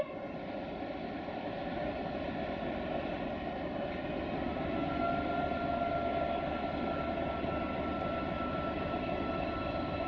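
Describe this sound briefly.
Train at a station.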